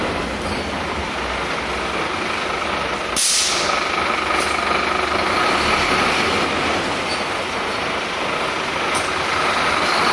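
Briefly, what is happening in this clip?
Fire truck's diesel engine running as it drives slowly out of the station and past.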